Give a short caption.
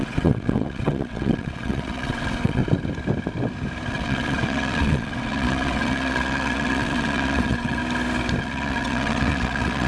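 John Deere 750 tractor's diesel engine running steadily as the tractor drives off.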